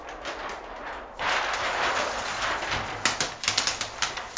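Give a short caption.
Clear plastic template sheet crinkling and rustling as it is lifted and spread by hand, with sharp crackles. It comes in two spells.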